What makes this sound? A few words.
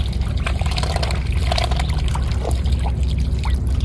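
duck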